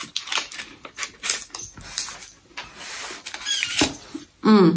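A person biting and chewing a small buttery-crust cherry fruit tart: many small irregular crunches and wet mouth clicks. Near the end comes a short, loud voiced sound with a falling pitch.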